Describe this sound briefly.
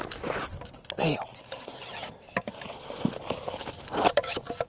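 An arrow being worked loose and pulled out of a stack of layered corrugated cardboard: scattered crunches, scrapes and tearing of cardboard, with a couple of short vocal sounds from the person pulling.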